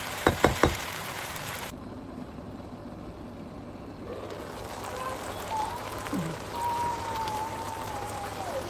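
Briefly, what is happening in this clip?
Okra and sliced onions sizzling as they fry in a nonstick wok, a steady hiss.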